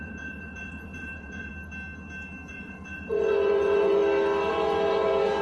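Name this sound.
train horn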